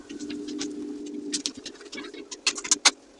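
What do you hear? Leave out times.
Chart paper rustling and crinkling in many short, irregular crackles as it is folded and pressed around the edges of a cardboard sheet.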